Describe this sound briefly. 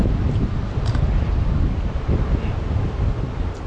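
Wind rumbling steadily on the microphone.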